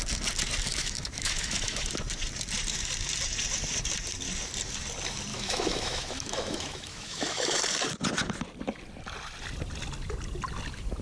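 Rushing noise with a steady low rumble, scattered knocks and a loud burst of splashing around two-thirds of the way in, as a hooked bass is played on a bent casting rod and brought up to the surface beside the boat.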